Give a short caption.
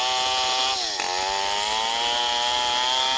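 Stihl 070 two-stroke chainsaw cutting into a red teak log.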